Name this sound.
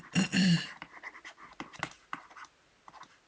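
stylus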